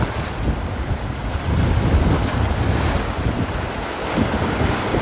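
Wind blowing on the microphone: a steady rushing with uneven low rumbling gusts, a little stronger in the second half.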